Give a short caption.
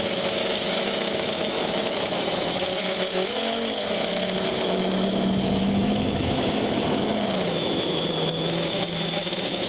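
FPV quadcopter's electric motors and propellers whining and buzzing, heard from the camera on the copter itself; the pitch rises and falls as the throttle changes while it manoeuvres.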